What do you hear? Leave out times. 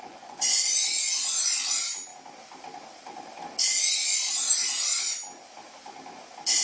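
Kitchen knife edge being ground on the carbide-grit paper wheel of a Porter-Cable bench grinder.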